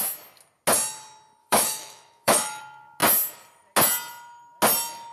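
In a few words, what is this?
revolver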